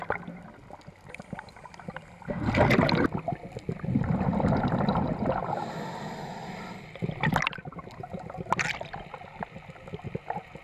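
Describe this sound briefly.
Underwater audio from a camera in its housing as a freediver swims: rushing, gurgling water that swells and fades in several waves, with many scattered clicks and knocks.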